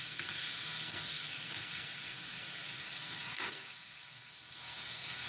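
Sliced white onions sizzling in a hot metal pan as they are stirred, close to done. A sharp metal clink comes about three and a half seconds in, and the sizzling dies down for a moment after it before picking up again.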